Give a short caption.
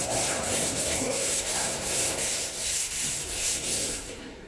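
Wooden stair handrail being rubbed down by hand, a sanding-like scrape repeated in quick, even strokes.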